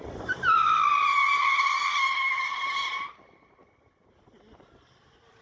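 Tyre squeal from a Ram pickup truck pulling away around a bend: one loud, steady squeal that dips slightly in pitch at first, lasts about three seconds and cuts off suddenly.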